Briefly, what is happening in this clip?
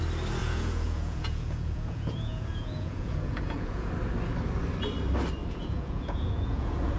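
Road traffic going by: the steady hum of passing vehicle engines, with a few light clicks.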